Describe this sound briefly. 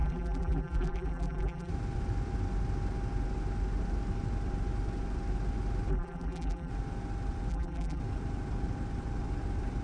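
Helicopter engine and rotor noise heard from inside the aircraft.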